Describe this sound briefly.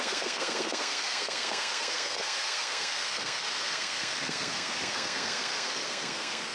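Floodwater of the swollen Shimanto River rushing and churning in a steady, dense noise.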